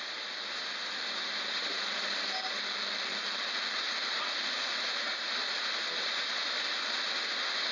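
Hiss of static from a portable radio as its tuning dial is swept slowly by hand between stations, growing slowly louder, with a few faint brief blips in the noise.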